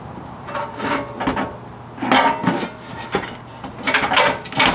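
Metal clanking and scraping in several short clusters: a winch mounting plate and its bolts knocking and rubbing against the truck's frame as the plate is held up under the bumper and fastened.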